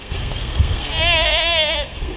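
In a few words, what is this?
goat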